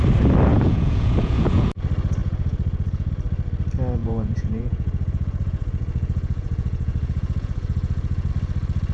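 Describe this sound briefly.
Motorcycle engine running as the bike is ridden along, with wind rushing over the microphone.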